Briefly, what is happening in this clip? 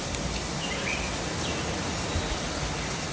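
Steady low background noise with a few faint, scattered bird chirps.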